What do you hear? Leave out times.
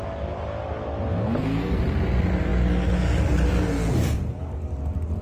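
Twin-turbo manual drag car's engine under hard acceleration down the strip.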